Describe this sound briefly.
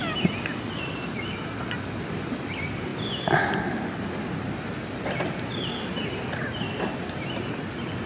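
Outdoor ambience.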